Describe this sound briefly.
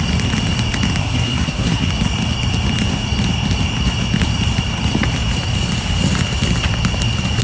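Ground fountain firework hissing and crackling as it sprays sparks.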